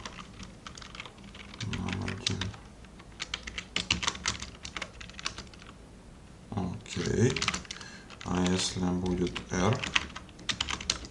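Computer keyboard typing in quick bursts of keystrokes with short pauses between them.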